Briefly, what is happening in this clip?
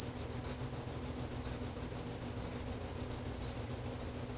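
Crickets chirping.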